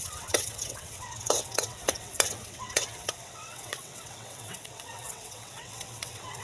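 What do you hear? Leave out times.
Chopped garlic sizzling in hot cooking oil in a steel wok while a metal spoon stirs it, scraping and clicking against the pan.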